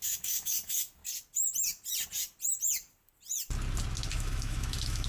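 Small birds chirping in a quick series of short, high calls, some rising and falling in pitch. About two-thirds of the way in, the calls stop abruptly and a steady hiss with a low hum takes over.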